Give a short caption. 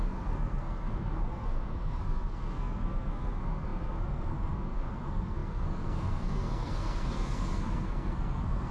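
Audi A3 30 TFSI driving, heard from inside the cabin: a steady low rumble of engine and tyre noise.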